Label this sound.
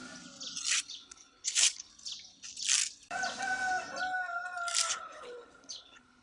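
rooster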